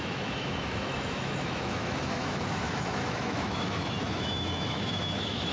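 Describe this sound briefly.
Steady road traffic noise.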